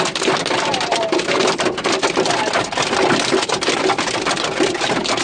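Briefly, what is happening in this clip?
Hail and heavy rain drumming on the car's roof and windscreen, heard from inside the cabin: a dense, irregular patter of hits.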